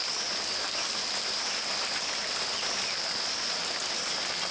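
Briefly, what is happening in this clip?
A steady, high-pitched insect chorus with a slight even pulse, over a faint background hiss.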